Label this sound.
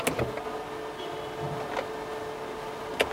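electric motor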